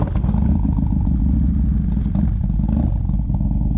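Harley-Davidson Low Rider S Twin Cam 110 V-twin engine, just fired up on its push-button start and running at a steady idle with a deep, even rumble.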